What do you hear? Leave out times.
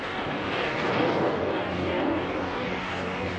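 Helicopter engine and rotor running.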